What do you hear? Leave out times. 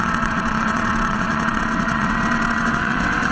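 Motorcycle engine heard from an onboard camera at track speed, under wind rush.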